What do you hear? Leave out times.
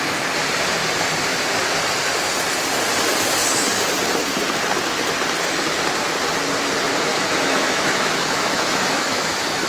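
OO gauge model trains running on the layout.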